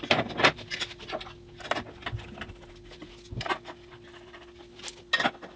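Metal-on-metal handling of an aluminium slide rail and its fittings on a band saw's sliding table: a series of irregular sharp clicks and clacks as the rail is seated and a T-handle hex key is turned, over a faint steady hum.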